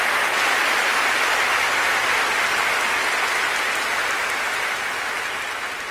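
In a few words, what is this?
audience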